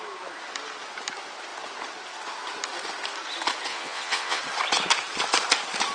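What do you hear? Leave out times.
Hoofbeats of a Thoroughbred cantering on arena sand, coming in runs of quick dull strikes. A few short rising whistled bird calls sound in the background.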